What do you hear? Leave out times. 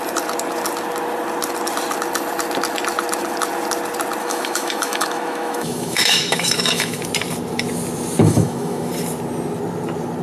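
Light clicks and taps of small screws, a screwdriver and frame parts being handled while parts are screwed loosely onto a quadcopter frame.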